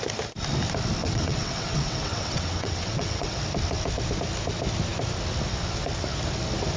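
Hoofbeats of a horse cantering on arena sand: a run of light, quick knocks about four a second. Crickets trill steadily and high in the background.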